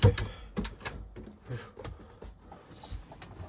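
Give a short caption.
Scattered knocks and thumps with soft rustling as a person clambers head-first down off a raised camper bed, hands and body bumping the mattress cushions and the wooden step below.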